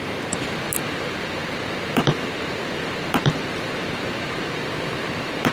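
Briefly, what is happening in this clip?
Computer mouse buttons clicking at irregular intervals, sharp single clicks and quick pairs of clicks, over faint room hiss.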